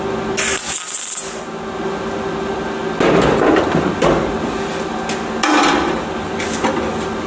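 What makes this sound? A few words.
hammer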